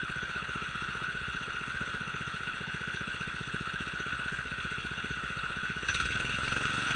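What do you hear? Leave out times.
Predator 212 single-cylinder OHV engine running at idle.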